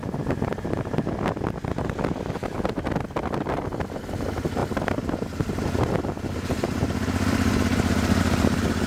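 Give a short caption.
Ducati motorcycle engine running steadily while riding, with wind rushing and buffeting on the microphone.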